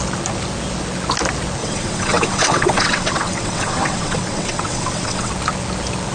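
Steady low drone of a small fishing boat's engine running, with a sharp knock about a second in and a few clicks and taps around two and a half seconds in.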